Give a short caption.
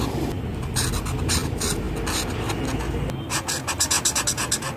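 Felt-tip marker colouring on paper: a scratchy rubbing of the tip in rapid, repeated strokes.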